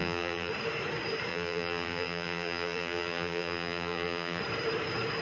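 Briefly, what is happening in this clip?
Vertical machining centre drilling a hole in a copper part with a twist drill: a steady machine whine with several high tones held level.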